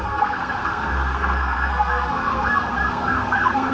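Emergency-vehicle siren in a rapid up-and-down yelp, sweeping about three times a second from about one and a half seconds in, over a low rumble.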